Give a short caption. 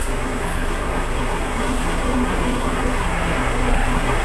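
Heavy diesel truck engine, the DAF XF105's Paccar MX, running.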